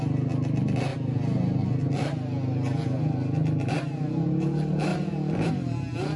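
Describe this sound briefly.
Sport ATV engines running at the drag-strip starting line.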